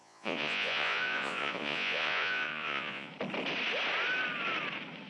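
Movie-soundtrack gunshots: a loud shot about half a second in and another about three and a half seconds in, each with a long echoing tail. Whining ricochets ring out three times over the echoes.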